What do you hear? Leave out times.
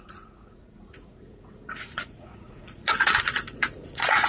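Scattered small clicks and knocks from handling motorcycle carburetor parts during cleaning.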